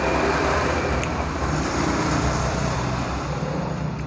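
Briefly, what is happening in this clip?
A motor vehicle passing on the road.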